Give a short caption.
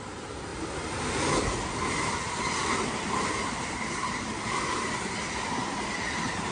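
Electric commuter train passing a station platform at speed.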